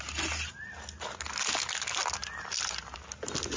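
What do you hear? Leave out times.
Plastic wrapping and cardboard packaging crinkling and rustling as a film-wrapped roof crossbar is handled.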